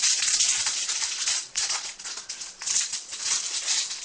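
A bundle of small makeup brushes rattling and clicking against one another as they are handled in the hand and one is picked out of the bunch: a dense run of light, quick clicks.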